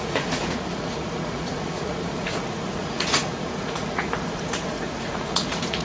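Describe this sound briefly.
Brown paper bag crinkling and tearing in short, irregular crackles as a corgi puppy chews and pulls at it.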